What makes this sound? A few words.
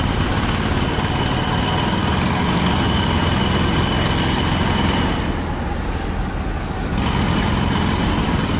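jackhammer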